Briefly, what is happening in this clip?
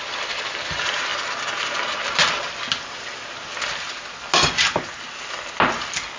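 Shrimp sizzling in butter in a frying pan as a spoon stirs them, with several sharp knocks of the spoon against the pan.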